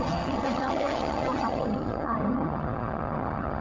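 River water rushing steadily around a bamboo raft, with faint voices talking over it for the first couple of seconds.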